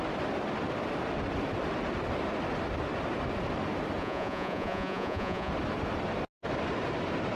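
Sea surf breaking and washing over coastal rocks: a steady, even rush of water. The sound cuts out completely for a moment about six and a half seconds in.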